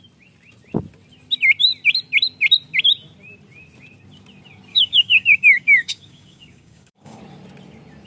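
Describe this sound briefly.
Common iora (cipoh) singing.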